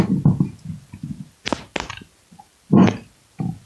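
Hands handling a small plastic Campark 4K action camera: two sharp clicks close together a little before the middle, with short rustling bursts at the start and about three seconds in.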